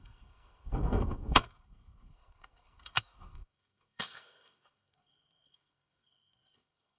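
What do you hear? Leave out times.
Shotgun shots at a clay range.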